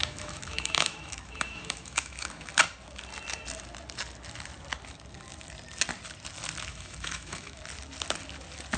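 Plastic bubble wrap crinkling and crackling as hands handle it and unwrap it from a small boxed package, in irregular sharp crackles, the loudest about two and a half seconds in.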